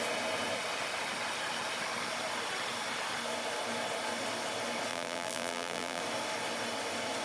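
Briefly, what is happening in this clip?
Pet grooming dryer blowing steadily with an even, unchanging rush of air.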